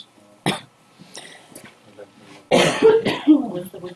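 A person coughing: one short cough under a second in, then a louder run of two or three coughs near three seconds.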